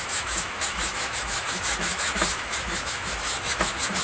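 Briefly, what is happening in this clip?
Sandpaper rubbed by hand on the curved wooden cradle of a homemade stand, in quick, steady back-and-forth strokes.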